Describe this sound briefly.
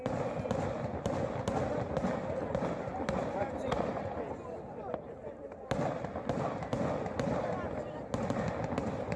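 Daytime fireworks display: dense, rapid runs of sharp firework bangs and crackle.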